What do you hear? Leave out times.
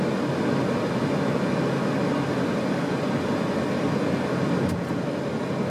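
A car driving at a steady speed, heard from inside the cabin: a steady rumble of tyres and engine.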